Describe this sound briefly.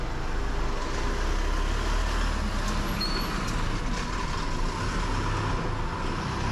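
Street traffic.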